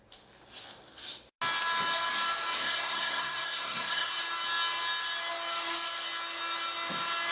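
A few quiet scrapes, then a corded handheld power tool starting abruptly about one and a half seconds in. It runs steadily with a loud buzzing whine as it works on wood and wall material along the bottom of the wall.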